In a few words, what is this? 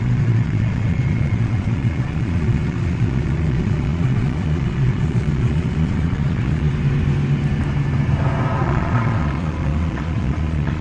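boat engine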